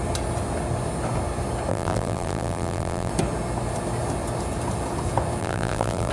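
A few sharp metallic clicks and taps from a hand tool and wire being worked at a terminal in an air-conditioner condenser's wiring compartment, over a steady low hum. The loudest click comes about three seconds in.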